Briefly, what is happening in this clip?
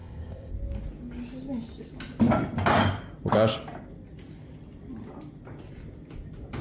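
Small glass jars and food items knocking and clinking on fridge shelves as they are moved about.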